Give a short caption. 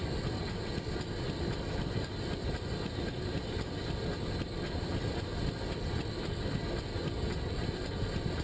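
Pannier tank steam locomotive running along the line, heard from a camera fixed to its front: a steady rumble of wheels on the rails.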